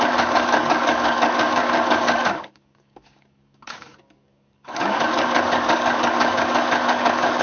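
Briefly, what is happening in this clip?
Domestic electric sewing machine stitching fabric bias binding onto clear plastic in three runs, with a fast, even stitch rhythm.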